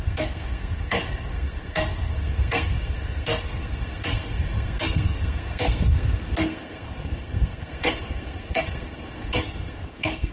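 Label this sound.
hammering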